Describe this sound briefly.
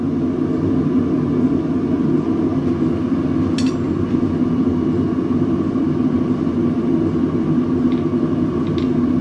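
Steady drone of a blacksmith's forge running.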